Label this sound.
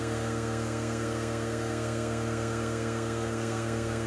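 diesel engine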